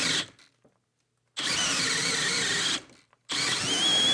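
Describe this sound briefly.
Milwaukee brushless drill driver boring a large hole in wood with a big wood-boring bit.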